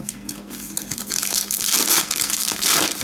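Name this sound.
foil wrapper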